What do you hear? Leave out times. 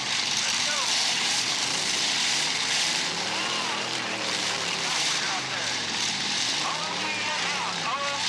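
Several demolition derby cars' engines revving up and down together through open exhaust stacks, their pitch rising and falling over a steady din as the cars ram one another.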